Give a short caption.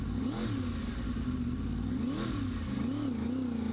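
A 2011 Yamaha R1's crossplane inline-four running through a K-Factory titanium exhaust while ridden at low road speed.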